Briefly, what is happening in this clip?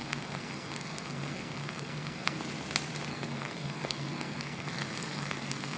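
Rice and toppings in an earthenware hot pot (ttukbaegi) sizzling steadily, with a few faint ticks.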